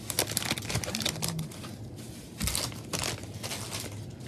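Pokémon trading cards and their packaging being handled: irregular soft clicks and light rustling as the cards are flicked through.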